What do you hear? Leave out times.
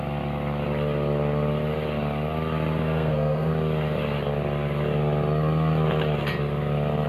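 Tiger two-stroke backpack brush cutter running at working throttle while its blade cuts grass, the engine note wavering up and down as the load changes.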